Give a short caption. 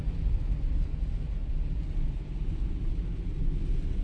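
Loud, steady rumble inside a moving car on a rain-soaked road: engine and tyre noise mixed with rain hitting the car.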